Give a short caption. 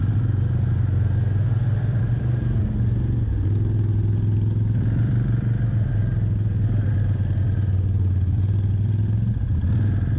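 ATV engine running at low trail speed, heard from the machine itself.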